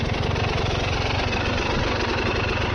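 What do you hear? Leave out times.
Enduro motorcycle engine revved in repeated bursts, its pitch climbing and falling again and again, as the bike is wrestled up a steep slope. Several sharp knocks come in between the revs.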